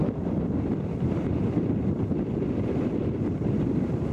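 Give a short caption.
Strong wind buffeting the microphone over the rush of water along the hull of a pilot cutter under sail, a steady, loud, low noise with no let-up.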